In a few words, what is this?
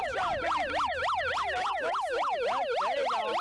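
megaphone siren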